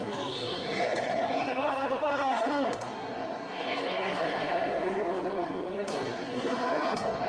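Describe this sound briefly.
A handball bouncing repeatedly on a wooden sports-hall floor.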